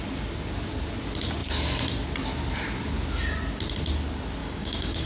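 Clicking of a computer keyboard and mouse, a few quick clicks at a time in short clusters, about one and a half, two, four and five seconds in.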